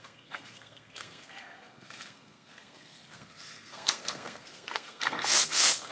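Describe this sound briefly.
Rustling of the portable carport's fabric wall and light knocks as someone works at the back opening.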